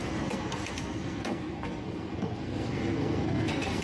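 Steady roadside traffic noise with a handful of sharp, irregular clicks and knocks.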